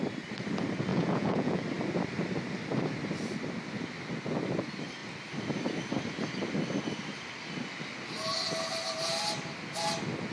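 1/3-scale steam locomotive working, with a whistle blast of over a second about eight seconds in, running into a short higher note. Under it is an uneven rumbling noise throughout.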